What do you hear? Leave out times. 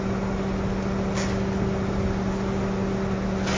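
An engine drones at a constant speed, with a fire hose hissing and spattering as water is sprayed onto burning wreckage in irregular bursts.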